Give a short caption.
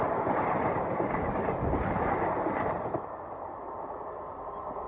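Express train hauled by an electric locomotive passing close at high speed: a loud, steady rush of wheels on rails with clickety-clack and sharp knocks as the bogies cross rail joints.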